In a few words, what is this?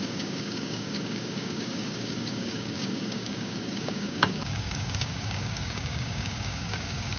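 frying pan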